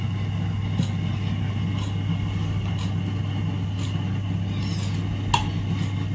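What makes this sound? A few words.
hum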